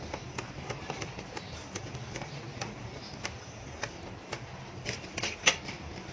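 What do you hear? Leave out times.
Small magnetic balls clicking together as fingers place and press them into a flat hexagonal sheet: many light, irregular clicks.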